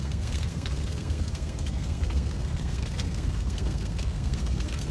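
Large fire burning: a steady low rumble with constant dense crackling.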